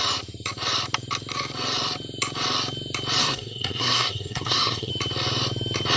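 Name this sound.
chainsaw file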